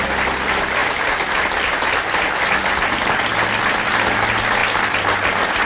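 A small group of people applauding, many hands clapping steadily throughout.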